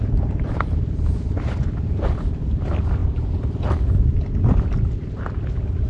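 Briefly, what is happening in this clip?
Wind on the microphone of a body-worn camera, a steady low rumble, with a few faint clicks scattered through it.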